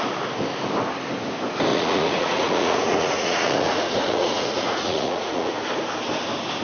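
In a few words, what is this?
stream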